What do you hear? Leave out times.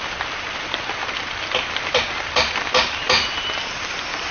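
Steady rain falling on the forest.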